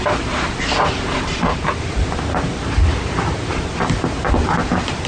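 Hands smoothing and stretching a wet felted wool cardigan on foam floor mats: soft, irregular rustles and small taps.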